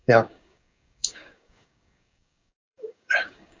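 A man says a quiet "yeah", then small mouth clicks and a short intake of breath before he starts to speak.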